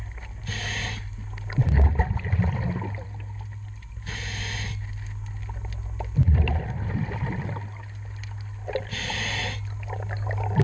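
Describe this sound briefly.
Underwater, a diver's regulator breathing.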